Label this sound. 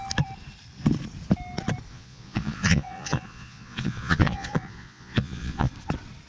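clothing rustle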